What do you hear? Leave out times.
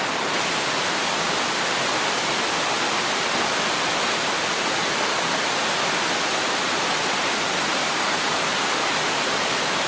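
A rocky mountain stream rushing over boulders: a steady, unbroken rush of water.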